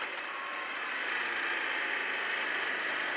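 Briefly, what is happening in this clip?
Aprilia SL1000 Falco's V-twin engine running under way, picked up by a microphone taped to the frame and filtered to bring out a faint high-pitched ticking at about half engine speed. The owner does not know its cause and notices it most off the gas. The engine pitch rises and falls with the throttle.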